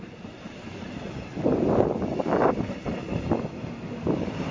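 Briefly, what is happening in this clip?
Double-deck push-pull passenger train passing close by: wheels knock irregularly over rail joints.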